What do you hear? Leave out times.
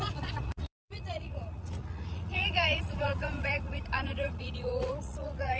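Auto-rickshaw engine and road noise, a steady low rumble heard from inside the open passenger cab.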